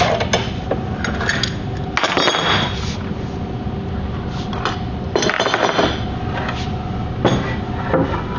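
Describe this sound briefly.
Metal clamps and tools handled and repositioned on a wooden workbench: scattered clinks, clicks and knocks at irregular intervals, over a steady faint background hum.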